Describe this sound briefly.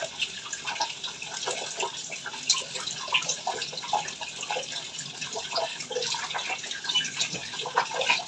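Water running steadily with a trickling, splashing patter.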